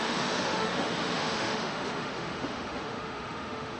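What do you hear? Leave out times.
Electric locomotive with double-deck coaches rolling into a platform under a trainshed roof.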